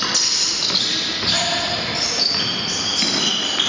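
Basketball sneakers squeaking on a hardwood gym floor in many short, high-pitched chirps, with a basketball bouncing.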